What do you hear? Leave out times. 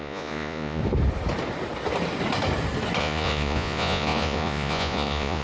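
Rapid Marine Liner electric train with a double-deck car passing at speed, its wheels clicking over the rail joints.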